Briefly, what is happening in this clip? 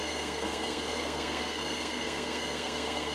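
Diesel railway engine idling: a loud, steady drone with an even low throb that does not change.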